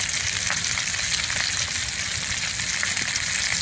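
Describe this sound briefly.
Whole fish frying in hot oil in a pan: a steady sizzle with frequent small pops and crackles of spitting oil.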